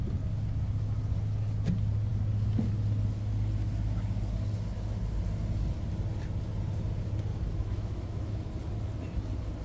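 Steady low drone of a ship's running machinery, with two short knocks about one and a half and two and a half seconds in.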